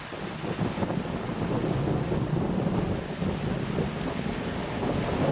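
Heavy rain pouring down, loud and steady, with a deep low rumble under the hiss like a thunderstorm.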